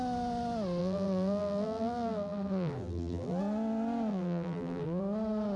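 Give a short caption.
Small quadcopter drone's electric motors and propellers whining.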